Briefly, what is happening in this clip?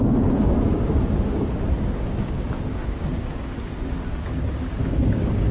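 Steady rain with rolling thunder.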